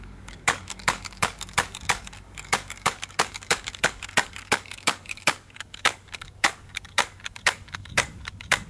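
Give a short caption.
CO2-powered HK USP airsoft pistol firing 6 mm pellets in rapid semi-automatic shots, each a sharp crack.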